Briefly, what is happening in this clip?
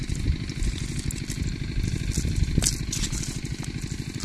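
A small engine running steadily with a fast, even low throb, while hands dig and squelch through wet mud, with a few sharper slaps.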